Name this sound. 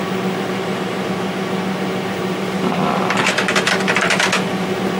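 computer keyboard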